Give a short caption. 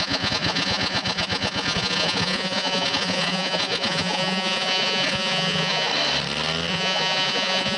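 Motobécane 51 VS moped's two-stroke 50 cc single-cylinder engine, freshly rebuilt, running steadily at idle.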